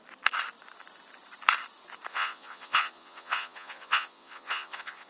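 Embroidery needle punching through taut fabric in a hoop and thread pulled through after it: a sharp tap followed by a short rasp, repeating about once a second.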